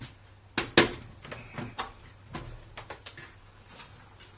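Hard plastic parts of a Varoma steaming attachment knocking and clattering as it is handled and set onto a food processor's mixing bowl: a scattering of short knocks, the loudest about a second in.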